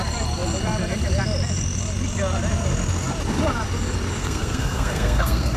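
Off-road race car's engine running with a steady low rumble, under spectators' chatter.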